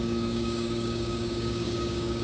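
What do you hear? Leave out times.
Hydraulic power unit of a metal scrap baler running steadily: an even machine hum with a few fixed pitches.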